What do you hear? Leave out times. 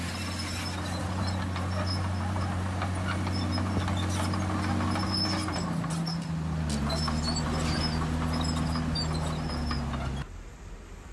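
Diesel engine of a Komatsu D51PX crawler bulldozer working.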